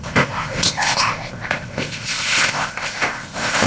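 Stiff chart paper rustling and crackling as a freshly cut stencil is handled and its cut pieces are lifted, with a few sharp snaps.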